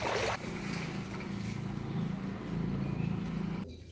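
A steady low motor hum, after a brief noisy rush at the start, cut off abruptly just before the end.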